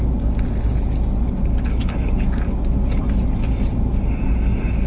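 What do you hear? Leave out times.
Close-up chewing and biting into a fried cube steak biscuit, with scattered wet mouth clicks and smacks, over a steady low rumble inside the car's cabin.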